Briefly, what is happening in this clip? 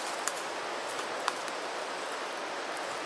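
Metal spoon clinking and scraping against a metal canteen cup while stuffing is stirred: irregular sharp clinks, about fifteen in all, over a steady rushing background noise.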